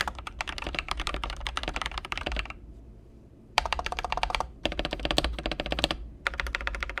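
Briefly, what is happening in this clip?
Typing on a TM680 mechanical keyboard in its stock, unmodded build: Akko CS Rose Red switches on an aluminium plate, plate-mounted stabilizers and Cherry-profile keycaps.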